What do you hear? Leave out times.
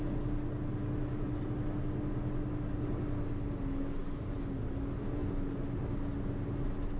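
Semi truck's diesel engine running, heard inside the cab while the truck is driven slowly.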